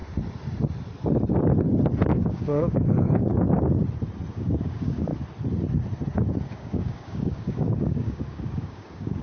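Wind buffeting a phone microphone in gusts throughout, with a person's voice heard from about a second in to about four and a half.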